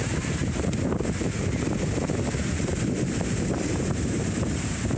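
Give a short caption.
Strong wind buffeting the phone's microphone, a steady, loud, rumbling noise.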